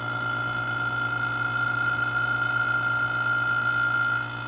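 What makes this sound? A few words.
vacuum pump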